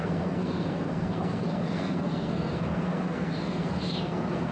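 Small birds chirping in short, high notes several times, over a steady low hum.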